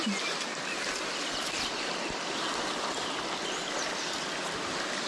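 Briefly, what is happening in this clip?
Steady rush of a shallow stream running over a gravel riffle.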